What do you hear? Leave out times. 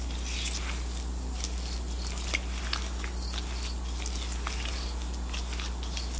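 Silicone spatula scraping and beating butter and sugar against the sides of a glass mixing bowl, a steady run of strokes with a couple of sharper knocks along the way.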